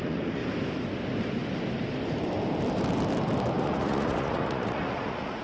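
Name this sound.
rushing noise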